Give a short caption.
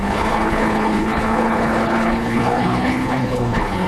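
Onboard sound of a Peugeot hillclimb race car's engine under hard acceleration.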